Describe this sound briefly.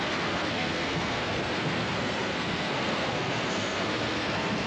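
The Radovna river rushing steadily through the gorge.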